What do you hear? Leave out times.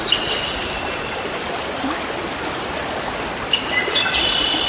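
Steady high-pitched chirring of insects, with a few short, faint chirps scattered through.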